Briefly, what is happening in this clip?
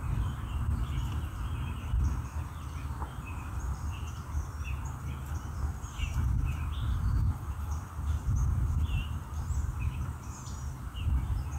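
Many birds calling and chirping in quick short notes over a low, uneven rumble.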